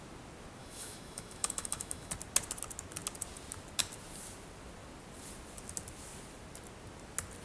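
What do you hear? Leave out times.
Computer mouse clicks and keyboard typing: scattered single clicks.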